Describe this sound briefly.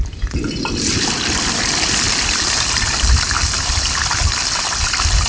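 Hot oil in a cast-iron skillet over a campfire, sizzling as raw potato fries go in without being dried off.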